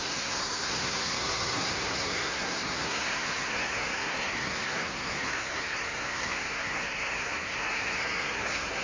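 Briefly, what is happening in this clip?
Sea surf breaking and washing over a rocky, pebbly shore.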